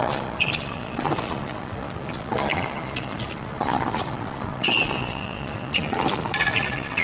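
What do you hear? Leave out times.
Tennis rally on a hard court.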